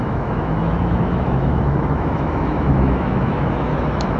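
Low, steady outdoor rumble like a distant engine, with a sharp knock right at the start and a couple of faint high ticks near the end.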